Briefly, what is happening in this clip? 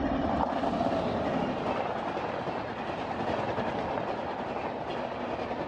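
Express train of LHB coaches hauled by an Indian Railways WAP-7 electric locomotive passing close by: a steady rumble of wheels on rail with clickety-clack over the joints.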